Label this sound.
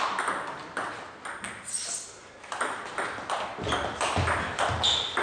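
table tennis ball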